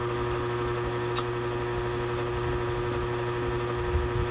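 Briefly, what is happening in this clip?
A steady motor hum at an even pitch, with a few faint, short clicks.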